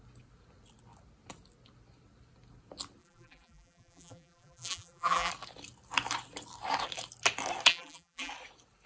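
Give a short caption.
Chunks of compressed cornstarch crunching as they are bitten and chewed close to the microphone.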